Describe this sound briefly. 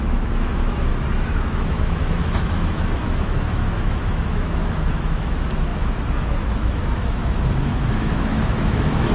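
City street traffic.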